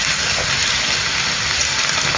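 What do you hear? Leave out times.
Diced potatoes frying in hot oil in a pan, sizzling steadily as they finish cooking on medium heat, with scattered light clicks.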